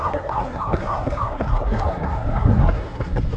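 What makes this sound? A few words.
siren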